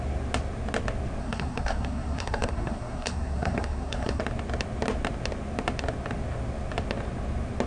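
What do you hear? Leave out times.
Long fingernails scratching slowly and tapping on a cardboard box, with many sharp, irregular taps.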